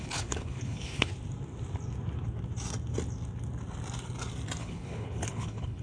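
Kitchen knife cutting through a cheese-topped lamb patty in a large metal tray, with scattered crackles, scrapes and clicks as the blade meets the tray; one sharp click about a second in.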